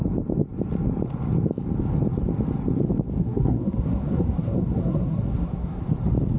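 Wind buffeting the microphone of a camera on a road bike moving at about 25 km/h: a steady low rumble with constant flutter.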